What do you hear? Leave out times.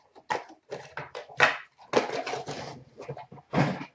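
Plastic wrapping of a hockey card box and its packs being torn open and crinkled by hand, in many irregular short bursts of tearing and rustling.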